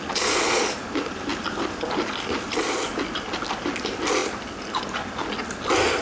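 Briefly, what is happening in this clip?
Two people slurping Shin Ramyun instant noodles close to the microphone.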